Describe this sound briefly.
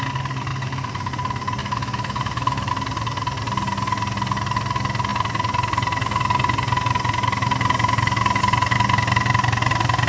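7¼-inch gauge miniature train running on garden track.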